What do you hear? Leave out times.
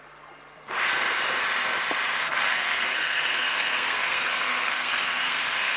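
A drilling machine boring into the cast-iron saddle of a Myford ML7 lathe.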